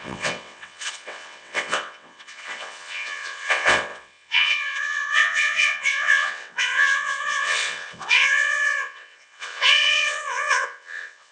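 A black-and-white domestic cat meowing again and again in long, rising-and-falling calls, greeting its owner back after a long absence. The calls begin about four seconds in. Before them come a few clicks and knocks, the loudest about three and a half seconds in.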